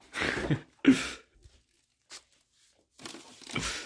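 Wrapped ice cream sandwich packages rustling and crinkling as they are handled and stacked into a freezer, in a few short bursts with a sharper knock about a second in.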